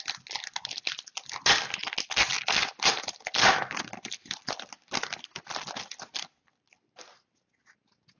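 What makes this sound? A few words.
card pack wrapper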